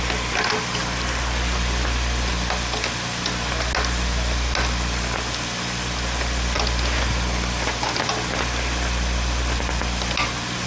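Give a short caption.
Steady hiss and low hum of an old film soundtrack, with scattered crackles and pops, about a dozen of them sharp and loud.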